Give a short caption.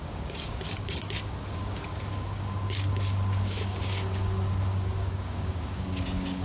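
Paintbrush scrubbing and dabbing paint onto a painting board, in about five short runs of quick scratchy strokes.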